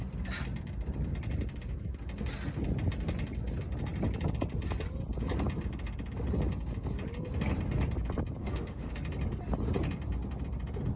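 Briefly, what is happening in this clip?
Car driving slowly along a street, engine and tyre noise heard from inside the cabin, loud and unsteady.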